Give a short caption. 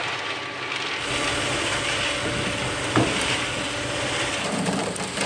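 Small electric cement mixer running, its turning drum churning a wet sand-and-gravel concrete mix in a steady mechanical churn with scattered knocks.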